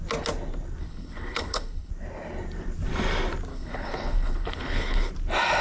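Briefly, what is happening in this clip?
Mountain bike ridden over a rough dirt trail: a steady rumble of tyres and ground.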